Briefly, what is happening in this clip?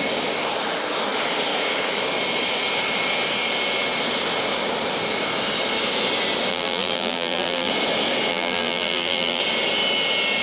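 Dassault Mirage jet's SNECMA Atar turbojet running at ground idle while taxiing.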